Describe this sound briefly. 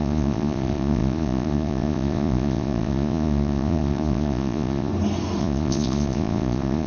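Steady machine hum with several steady tones from commercial laundry machinery running, with a few light scattered clicks and knocks from the pipe fittings being handled.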